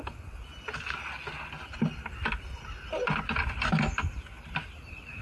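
A plastic 5-gallon bucket with PVC fittings knocking and bumping against a wooden stand as it is set into place: a handful of sharp knocks, the loudest about three and a half seconds in.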